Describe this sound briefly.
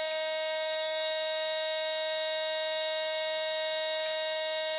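A steady buzzing drone of many held tones that starts abruptly and cuts off abruptly, with no knocks or rhythm in it.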